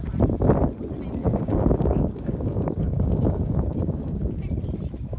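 People's voices close by, over a quick run of sharp clattering steps.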